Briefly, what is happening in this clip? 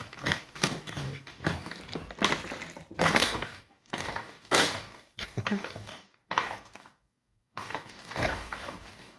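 A plastic bottle crunching and crackling in repeated irregular bursts, with short pauses between them.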